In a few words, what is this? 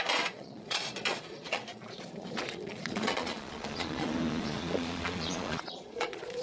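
roof tiles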